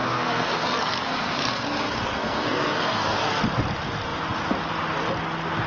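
A pack of small two-stroke cadet go-karts racing past on the track, their engines running at high revs in a steady blended buzz.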